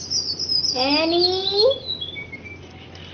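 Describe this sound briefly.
Alexandrine parakeet calling.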